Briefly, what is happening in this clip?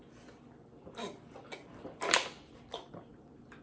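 Scattered light clicks and plastic crinkles from plastic water bottles and snack packaging being handled.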